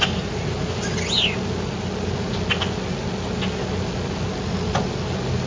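Blackbirds giving short, scattered chirps and calls, with a quick falling call about a second in, over a steady low rumble.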